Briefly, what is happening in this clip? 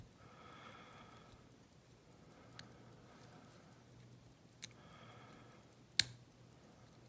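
A hook pick clicking and ticking against the pin stacks of a six-pin ERA euro cylinder as it is single-pin picked under tension: scattered faint ticks.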